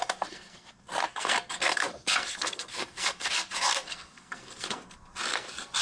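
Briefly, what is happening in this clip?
Irregular scraping, rubbing and knocking of hard objects, in quick strokes that come in clusters.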